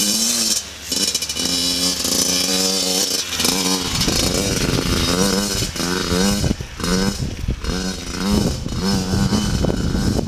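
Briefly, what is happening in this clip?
A Yamaha dirt bike riding past, its engine revving up and dropping again and again as the rider accelerates and shifts.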